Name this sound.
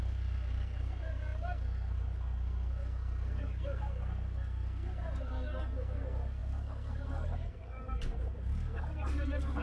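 rumble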